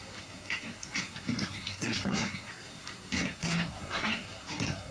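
Wallago catfish being cut and cleaned by hand: a run of irregular wet clicks and taps as the pieces are handled, the loudest a little past three seconds in.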